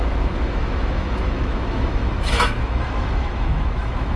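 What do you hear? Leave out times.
A cat eating from a stainless-steel dish close up: clusters of wet chewing, licking and clicks against the metal come and go.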